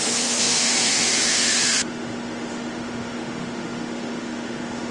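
A loud steady hiss cuts off abruptly about two seconds in. It leaves a quieter steady hum of factory machinery with a constant low tone.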